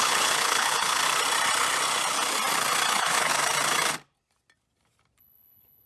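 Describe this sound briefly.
Reciprocating saw cutting an old steel pipe to length: a brief blip of the motor.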